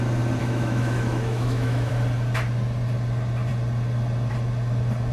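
A loud, steady low electrical hum from the battery-bank power system while it carries the clothes dryer's heating element, with a single sharp click about two seconds in.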